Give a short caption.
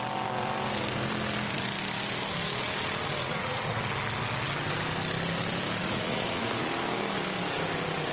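V8 engines of several demolition derby cars revving hard, their pitch rising and falling again and again.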